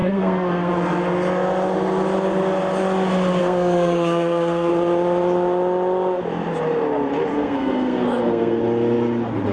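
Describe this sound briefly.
Tatuus Formula Renault 2000 single-seater's 2.0-litre four-cylinder Renault engine revving hard on a hill-climb run.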